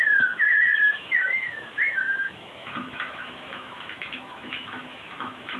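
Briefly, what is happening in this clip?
Television sound playing faintly in the room.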